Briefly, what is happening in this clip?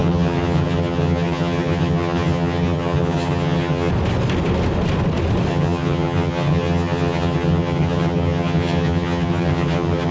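Class 03 diesel shunter running along the line, its Gardner diesel engine and the wheels on the rails making a steady, unbroken noise.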